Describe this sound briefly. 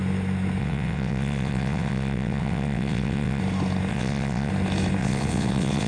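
RC model airplane's motor and spinning propeller, recorded from on board the plane and running steadily through the flight. Its pitch shifts slightly a couple of times as the throttle changes.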